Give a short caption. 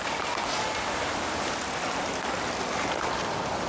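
Mountain bikes ridden over a leaf-covered dirt forest trail.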